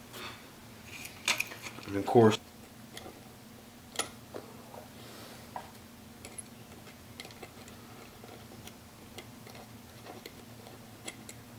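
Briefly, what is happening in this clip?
Hand tools and small parts being handled on a wooden workbench.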